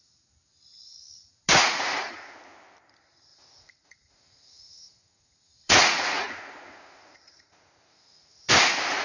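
Three single shots from a Smith & Wesson 3953 double-action-only 9mm pistol, slowly spaced, about one and a half, five and a half and eight and a half seconds in, each trailing off over about a second. Insects buzz faintly in pulses between the shots.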